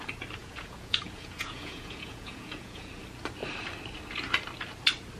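Close-miked chewing of a mouthful of broiled lobster tail meat: soft, scattered wet mouth clicks and smacks, with a few sharper clicks about a second in and again near the end.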